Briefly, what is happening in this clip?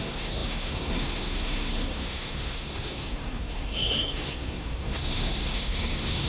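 Compressed-air gravity-feed spray gun hissing steadily as it sprays primer onto a car's body panels.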